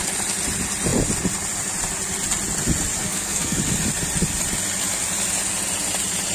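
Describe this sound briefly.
Air compressor of a compressor-driven borewell running with a steady hum, while water gushes from the black discharge pipe with a steady hiss.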